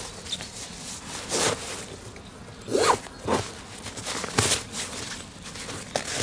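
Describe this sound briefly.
A sleeping bag's slick fabric shell being stuffed by hand into a nylon stuff sack: a string of irregular rustling swishes of fabric rubbing on fabric.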